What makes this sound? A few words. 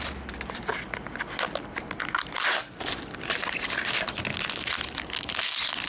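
plastic wrap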